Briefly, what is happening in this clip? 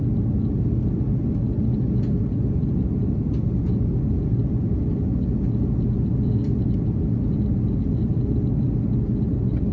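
Airbus A330-300 cabin noise in flight: a steady low rumble of engines and airflow, with a few faint clicks.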